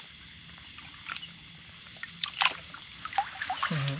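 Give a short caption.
A hand splashing and groping in a shallow muddy puddle to catch a rice-field crab, with scattered small splashes and clicks. Under it runs a steady, high, pulsing trill of insects.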